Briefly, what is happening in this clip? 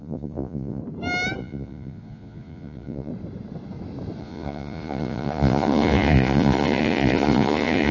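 PESA electric push-pull train of double-deck coaches.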